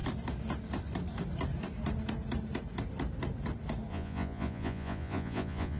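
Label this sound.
charcoal fire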